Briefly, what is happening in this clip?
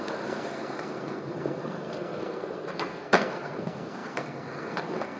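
Skateboard wheels rolling on smooth concrete, broken several times by sharp clacks of the board popping and landing, echoing in an enclosed concrete space.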